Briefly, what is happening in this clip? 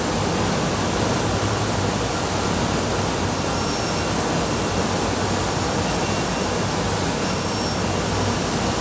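Steady, even rushing noise with no breaks or changes in level.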